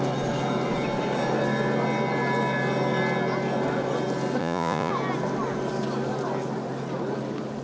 Dzerginsk, near Nikolo-Ugreshsky Monastery, St. Nicholas the Miracle-Worker day, Bellls chime